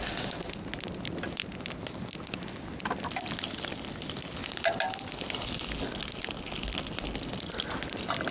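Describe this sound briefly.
Small wood cooking fire crackling and popping, a dense, irregular run of sharp snaps.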